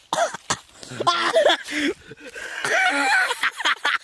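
People's voices exclaiming and laughing in amazement, with a few short crunches of steps in dry leaves.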